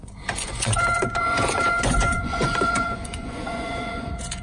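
Ignition key clicking in a 2003 Buick Century's switch, then a steady high electrical whine as the ignition is switched on before the cold start.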